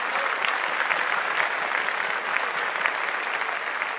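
Applause: a crowd clapping, dense and steady.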